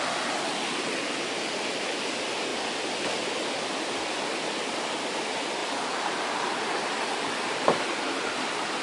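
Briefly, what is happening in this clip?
A waterfall's white water rushing over rocks.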